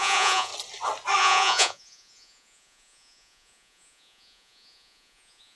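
Loud harsh animal calls in two bursts that cut off abruptly about one and a half seconds in, followed by faint high songbird chirps and a short rapid trill near the end.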